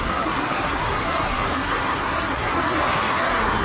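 Steady city street traffic: cars and a light truck driving past. Near the end a passing vehicle grows louder with a low rumble.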